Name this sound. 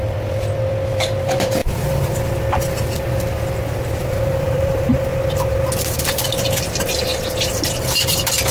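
sizzling oil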